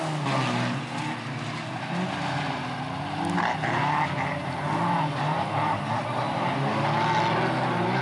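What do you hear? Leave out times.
A pack of Bilcross race cars racing close together, several engines at once revving up and down, their notes rising and falling over one another.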